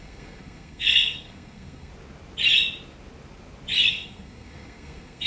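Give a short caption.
Yellow-crested white cockatoo calling.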